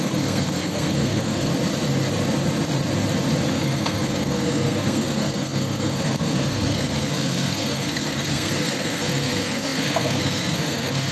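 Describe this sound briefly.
Steady rushing drone of a kitchen fan running over a wok of luffa, bean sprouts and tofu cooking on the cooker.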